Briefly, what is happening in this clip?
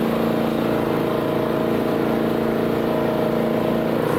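Single-cylinder Honda GX390 engine of a BCS 740 two-wheel tractor running steadily under load while driving a flail mower.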